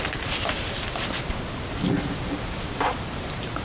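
Over-ear headphones being unfolded and handled: scattered faint clicks and soft rustles, a dozen or so small ticks spread through the few seconds.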